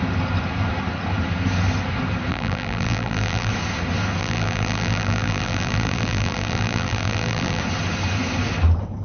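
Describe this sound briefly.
Water spraying into the drum of a Samsung front-loading washing machine as it fills, a steady rush over a low hum.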